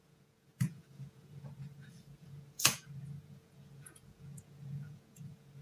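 Small repair tools clicking and tapping against an opened iPad 2's frame and flex cables, with two sharp clicks about two seconds apart, the second louder, and a few faint ticks between.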